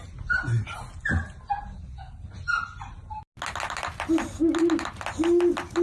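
A few faint squeaks and soft thumps. Then, about three and a half seconds in, a great horned owl gives several short, low hoots over a dense run of sharp clicks.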